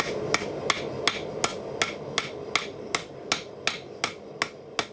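Blacksmith's hammer striking red-hot steel on the anvil face in a steady rhythm, about fourteen blows at a little under three a second, each with a short ring.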